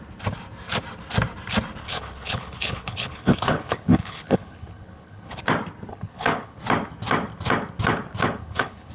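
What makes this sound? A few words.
kitchen knife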